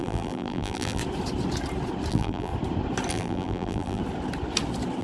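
Sheet of paper being folded and creased by hand, with a few faint rustles and crinkles over a steady low background rumble.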